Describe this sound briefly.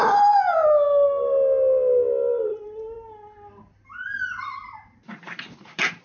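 A French bulldog howling: two long howls that slide downward in pitch, with short yelps between them.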